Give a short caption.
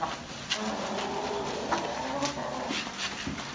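A flock of ISA Brown and barred rock hens clucking and calling softly, with a few short sharp clicks and scuffs among the calls.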